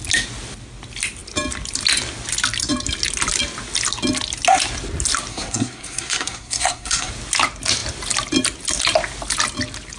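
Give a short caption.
Hands squeezing and kneading thick slime in a bowl, with dense, irregular wet clicks and pops from trapped air.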